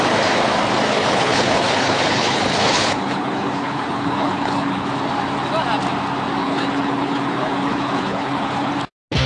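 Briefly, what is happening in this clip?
Outdoor street sound: steady road traffic noise with indistinct voices.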